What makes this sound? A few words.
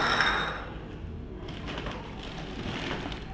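glass bottles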